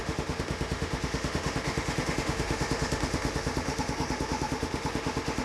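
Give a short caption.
Honda Recon 250 ATV's air-cooled single-cylinder engine idling steadily, with an even, quick putter of firing pulses.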